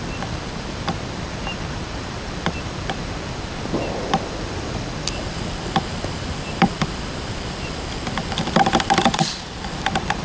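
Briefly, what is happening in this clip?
Small plastic water bottle sealed with dry ice inside, its plastic ticking and crackling more and more often as the gas pressure builds.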